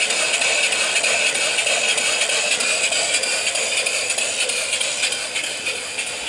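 Single-cylinder mill steam engine (3-inch bore, 4-inch stroke) running steadily on steam, its quick, even exhaust beat mixed with a constant hiss of escaping steam.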